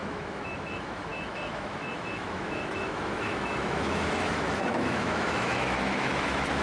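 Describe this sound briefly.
City street traffic noise, steady and moderately loud.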